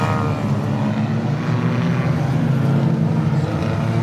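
Engines of a pack of banger racing cars running together in a steady, loud drone, with one engine revving up near the start.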